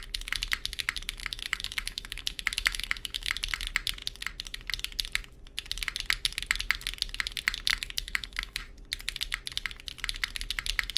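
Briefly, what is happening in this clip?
Fast, continuous typing on a Salvation custom mechanical keyboard: lubed and filmed RAED switches on an FR4 plate, greased JWK stabilizers, and GMK Crimson Cadet keycaps, giving a dense stream of key clacks.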